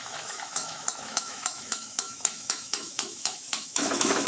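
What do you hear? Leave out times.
Hot oil sizzling as a wheat poori deep-fries in a kadai, with a perforated skimmer tapping quickly against the poori and pan as it is pressed to puff.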